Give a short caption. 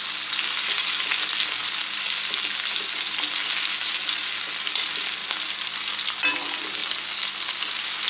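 Chicken pieces shallow-frying in hot oil in a pan, a steady sizzle.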